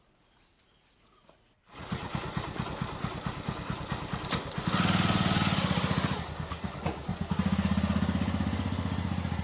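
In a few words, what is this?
motorcycle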